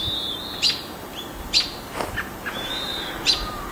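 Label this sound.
songbird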